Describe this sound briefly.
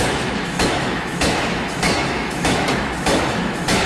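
Forging hammer striking a red-hot titanium ring held on a mandrel bar.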